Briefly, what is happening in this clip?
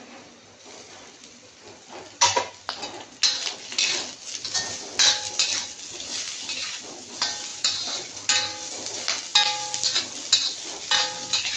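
A metal spatula clinks and scrapes against a wok during stir-frying, over a light sizzle of frying.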